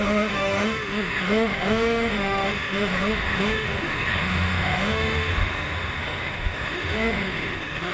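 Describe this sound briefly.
Motocross bike engine at full race pace heard from on the bike, revs climbing and falling again and again as it accelerates and shifts, with the throttle eased off briefly a few times before it picks up again.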